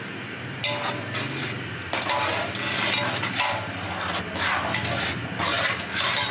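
Metal slotted spoon stirring and scraping semolina through hot oil in a large metal pot, as the semolina starts to roast for halwa. The strokes are irregular and begin about two seconds in, over a low steady hum.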